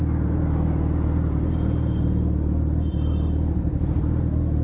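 Motor vehicle engine running at a steady speed, a low even hum with rumble.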